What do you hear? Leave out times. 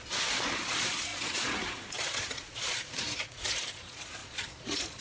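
Thin plastic carrier bag rustling and crinkling in bursts as takeout food containers and small bags are pulled out of it, with a few light knocks of items set down on a table.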